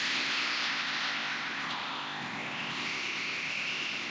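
Several battery-powered RC cars racing, their electric motors whining steadily inside a concrete parking garage.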